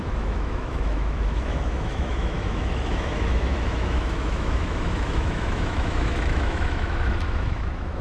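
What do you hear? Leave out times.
City street traffic.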